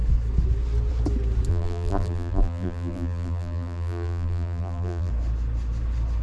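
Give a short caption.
Tabby cat purring steadily as it is stroked, a low continuous rumble close to the microphone.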